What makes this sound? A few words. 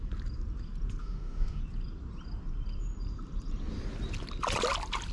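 fish splash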